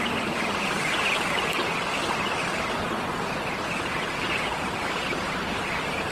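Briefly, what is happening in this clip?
Steady outdoor harbour noise of wind and water.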